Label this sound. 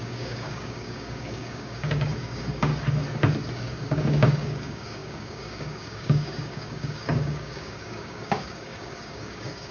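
kitchen faucet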